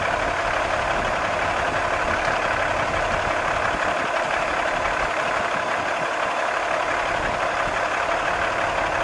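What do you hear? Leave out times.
A semi truck's diesel engine runs steadily while the bulk feed trailer's auger boom is raised and swung over a feed bin.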